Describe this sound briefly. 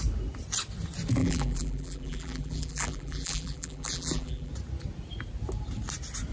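Clear printed decorative tape being peeled off its roll and pressed onto a plastic speaker: scattered sticky crackles and sharp ticks.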